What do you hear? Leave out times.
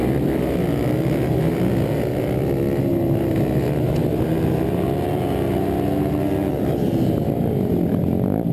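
Several dirt-track racing motorcycles' engines revving hard, heard close up from a helmet-mounted camera on one of the riders. The pitch rises and falls over and over as the bikes throttle on and off through the turns, with several engines overlapping.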